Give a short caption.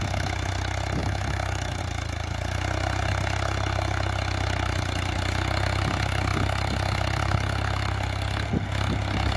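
Swaraj 963 FE tractor's three-cylinder diesel engine running steadily under load while pulling a two-bottom reversible mouldboard plough through dry soil.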